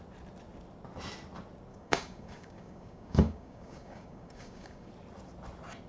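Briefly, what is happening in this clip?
Trading cards in rigid plastic toploaders being handled, stacked and set down on a tabletop.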